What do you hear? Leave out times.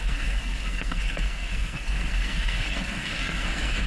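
Mountain bike ride heard through a helmet-mounted camera: steady wind rumble on the microphone with tyre and frame rattle from the trail.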